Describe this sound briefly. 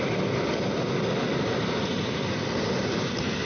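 Hands working the plastic retaining tabs of a car's cabin air filter housing.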